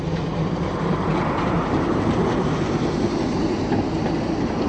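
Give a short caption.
A KTM tram running round a curved turning loop, its wheels rumbling and clattering on the rails.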